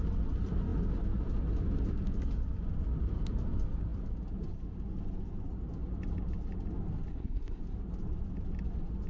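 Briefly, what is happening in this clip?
Motorhome driving on an open road, heard from inside the cab: a steady low rumble of engine and road noise.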